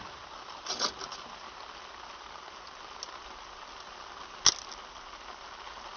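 Steady rain hiss, with a few sharp clicks and knocks right at the start and about half a second in, and one sharp click near the end, from handling a caught giant river prawn and metal pliers while unhooking it.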